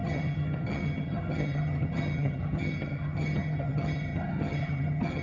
Hubli, Sri Gurunathrudha Swami Math, Bells & Co
India, Karnataka, Hubli, Sri Gurunathrudha Swami Math, Temple, Maha Shivaratri, Bells
25 February 2011, ~20:00